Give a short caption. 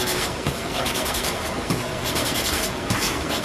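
Paper blending stump rubbing graphite shading into a paper tile in short, repeated strokes.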